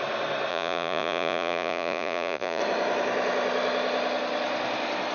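Radio-controlled model truck driving, its drive and engine-sound running as a steady mechanical hum with a fine rapid throb, broken by a very brief dropout about two seconds in.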